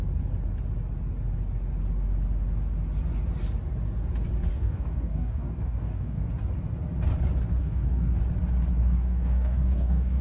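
A car being driven along a road: a steady low rumble of engine and tyres, growing somewhat louder about halfway through.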